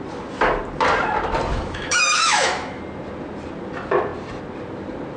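Porter-Cable miter saw being swung to a new angle with the motor off: a few sharp clunks of the table and its lock, and a half-second metal scrape falling in pitch as the turntable slides round, a little over one and a half seconds in.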